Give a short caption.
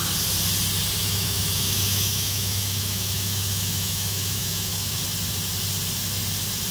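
Paint spray booth running: a steady airy hiss over a low hum, with a few brief knocks.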